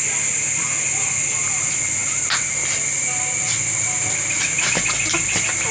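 Crickets chirring steadily in the background, a continuous high-pitched drone, with a sharp click a little before halfway and a run of small faint clicks near the end.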